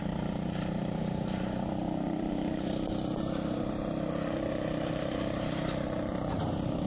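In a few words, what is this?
RC airplane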